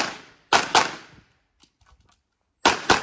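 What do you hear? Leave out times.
Handgun shots fired in quick succession.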